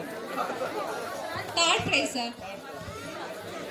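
Many people talking over one another in a large hall, with a brief, louder sound about halfway through.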